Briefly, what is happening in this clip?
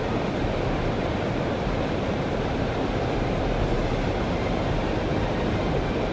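Steady rushing of river water, an even noise that holds at one level without a break.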